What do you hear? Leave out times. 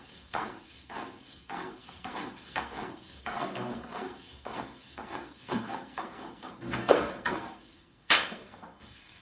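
Long thin wooden rolling pin rolling and knocking on a glass tabletop, with hands pressing and smoothing yufka dough.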